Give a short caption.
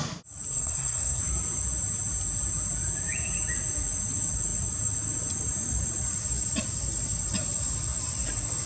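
Steady, high-pitched drone of insects, cricket or cicada-like, running without a break over a low rumble.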